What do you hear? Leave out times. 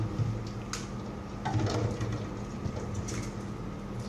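Boiled eggs being lifted out of a metal pot of water by hand and set into a plastic bowl: water sloshing and eggs knocking against the pot.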